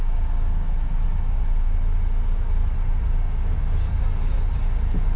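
A coach bus running, a steady low rumble.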